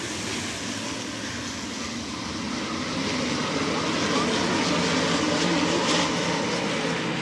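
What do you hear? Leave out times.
A pack of winged sprint cars racing on a dirt oval at full throttle, many V8 engines at once, their pitch rising and falling and the din swelling and fading as the field goes by.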